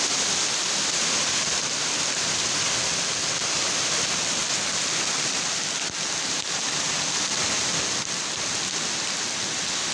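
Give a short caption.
Hail mixed with heavy rain pelting a paved courtyard: a steady, dense hiss of pellets and drops striking the ground.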